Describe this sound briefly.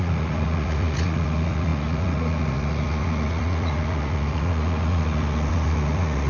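Diesel engine of a Hitachi Zaxis 350 excavator running at a steady speed, a low even hum.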